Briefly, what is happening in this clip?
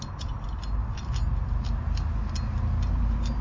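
Irregular light metallic clicks and ticks of small hardware being handled as nuts are started by hand onto the countersunk bolts holding a belt pulley to a Razor MX650 rear wheel hub. A steady low rumble sits underneath.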